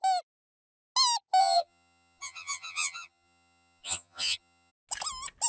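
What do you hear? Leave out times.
A dog's squeaky toy squeezed over and over, each squeeze a short pitched squeak that bends in pitch. The squeaks come in quick runs with silent gaps between them.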